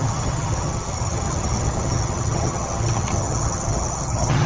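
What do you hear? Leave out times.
Steady high-pitched buzz of insects in the background, such as crickets.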